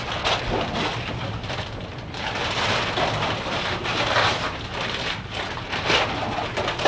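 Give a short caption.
Wrapping paper rustling and tearing in uneven bursts of crackle as gifts are unwrapped.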